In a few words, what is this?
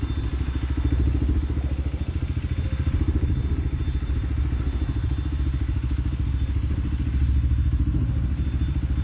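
motorcycle engine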